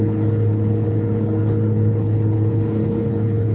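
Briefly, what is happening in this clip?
Turboprop airliner's engine and propeller drone heard from inside the cabin on approach: a loud, steady low hum made of several held tones over a constant rush of air.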